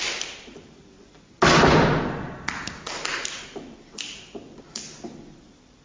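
Unaccompanied flamenco dance percussion: one heavy thud on the stage about one and a half seconds in, then a run of sharper taps and claps that thin out, each echoing in the hall.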